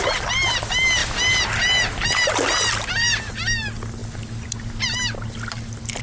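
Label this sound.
bird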